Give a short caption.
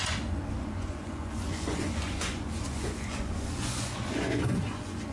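Handling noise from an opened iPod touch 4th generation as its logic board is lifted and the screen assembly pulled free: a few small clicks and knocks of metal and plastic parts.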